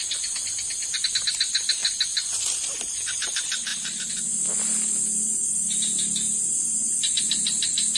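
Night insects in a swamp: a steady high-pitched drone under runs of rapid chirping pulses, about eight a second. From about three and a half seconds in, a low steady hum joins them.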